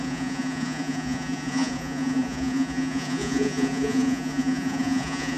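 An engine running steadily at a constant speed, a low even drone with no change in pitch.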